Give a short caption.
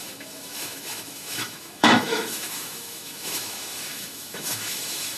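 Soft rustling and small clicks of gloved hands breaking dry leftover bread onto a plate.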